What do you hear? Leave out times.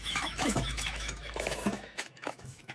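Eating and drinking sounds: scattered clicks and clinks of tableware with mouth sounds of sipping and chewing.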